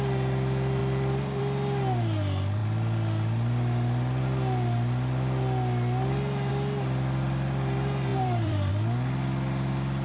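Bobcat L28 small articulated loader's 24-horsepower diesel engine running at high throttle, its note sagging twice for about a second and recovering as the engine bogs under load pushing into hard-packed, muddy clay.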